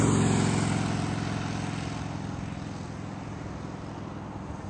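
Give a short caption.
Airliner passing low overhead on landing approach.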